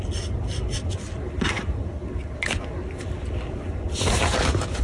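Black Sharpie felt-tip marker drawing short strokes on small paper petals: faint scratching, two sharp ticks about a second apart, and louder, quicker scratching near the end.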